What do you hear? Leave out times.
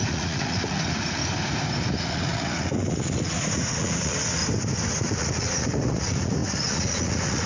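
Sunshine 1100 combine harvester running as it harvests wheat: a steady, loud engine and machinery din.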